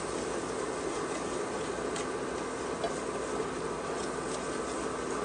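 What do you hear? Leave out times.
Minced garlic frying in butter in a cast-iron skillet: a steady sizzle, with a few light taps of a silicone whisk against the pan as it is stirred.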